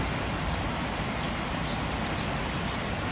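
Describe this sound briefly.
Steady splashing of falling water from an artificial waterfall.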